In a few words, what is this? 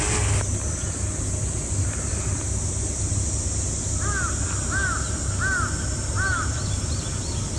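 crow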